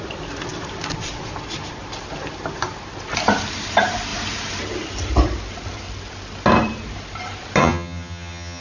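Pots and crockery: a fork stirring noodles in a saucepan, then a series of sharp knocks and clinks as noodles are tipped from the saucepan and stir-fried vegetables are turned out of a frying pan into a ceramic bowl. The loudest two knocks come in the second half.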